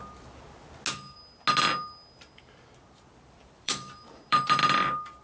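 Hammer striking a hand punch to drive a hole through a hot steel bar on an anvil: two pairs of blows, each a sharp light tap followed by a heavier strike that rings metallically.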